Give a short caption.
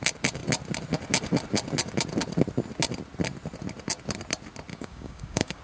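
Rapid, irregular scratching and clicking of a tool scraping paint off the refrigerant sight glass in an AE86's engine bay.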